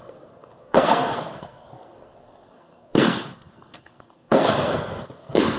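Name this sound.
fireworks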